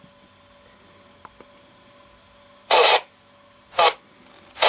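2-metre FM transceiver's speaker giving two short bursts of static hiss, then steady hiss just before the end: the squelch opening on a weak incoming signal.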